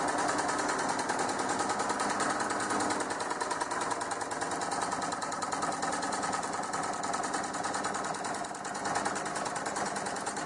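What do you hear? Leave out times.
Steel-framed homemade scroll saw, driven by an electric lawn mower motor, running with its blade moving up and down and not cutting. The mechanism makes a fast, even, steady rattle.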